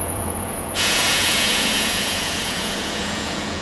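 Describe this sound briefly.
Two ÖBB electric locomotives heading a passenger train: a steady electrical hum with high whines.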